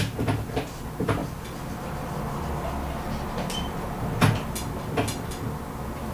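Dry-erase marker on a whiteboard while writing: a run of short taps and scrapes, the loudest about four and a half seconds in, with a brief high squeak near the middle. A steady low room hum runs underneath.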